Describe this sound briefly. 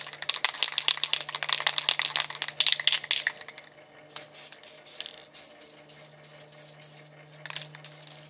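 Aerosol can of Dupli-Color sandable primer spraying in short bursts to lay down a thin first coat.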